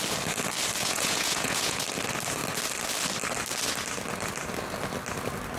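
Several firework ground fountains burning together, a rushing hiss of sparks dense with small crackles, dying down over the last couple of seconds.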